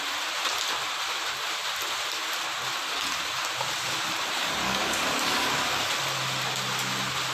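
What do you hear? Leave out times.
Heavy rain hissing steadily.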